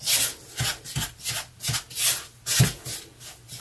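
A spatula scraping and stirring salt in a plastic cup, about two to three strokes a second, dying away near the end.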